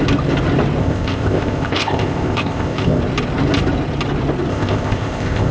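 4x4's engine running low and steady, heard from inside the cab as it crawls slowly over slickrock, with irregular light clicks and rattles a few times a second.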